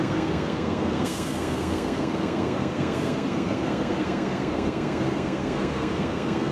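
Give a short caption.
Steady, loud roar of jet aircraft engines running on an airport apron.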